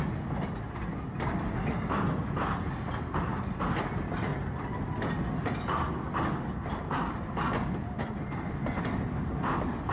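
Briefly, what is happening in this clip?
Container freight wagons rolling past on jointed track: a steady low rumble with wheels clacking over rail joints and points.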